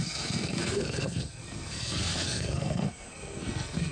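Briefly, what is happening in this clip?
A male and female leopard growling and snarling at each other in long, low, pulsing growls, with a few short hissing snarls. These are the threat and appeasement calls of a pair's first courtship meeting, with the male asserting dominance.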